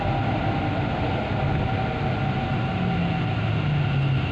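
Metro train heard from inside the carriage as it slows into a station: a steady rumble and running noise with a faint motor whine, the lowest hum sinking slightly in pitch after the middle.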